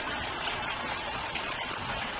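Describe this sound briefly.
Potato-dough rings frying in hot oil in a pan: a faint, steady crackling sizzle.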